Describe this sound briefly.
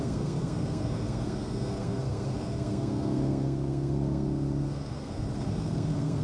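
2014 VW Golf VII R's turbocharged 2.0-litre four-cylinder engine heard from inside the cabin, pulling hard with its note slowly climbing.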